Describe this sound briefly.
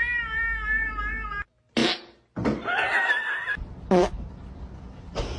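A cat meowing.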